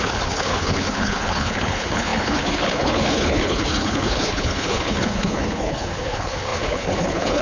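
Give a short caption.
Märklin Z-scale V36 diesel model locomotive running on track: its tiny electric motor and gears make a steady mechanical whir with fine ticking.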